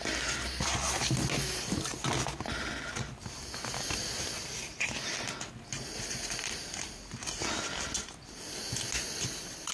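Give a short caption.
A sticker being picked at with a fingernail and peeled off its paper backing: irregular small clicks and crackling of paper, in scattered short bursts.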